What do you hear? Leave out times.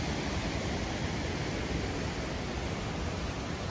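Rodney Falls, a cascading mountain waterfall, rushing as a steady, even wash of white water.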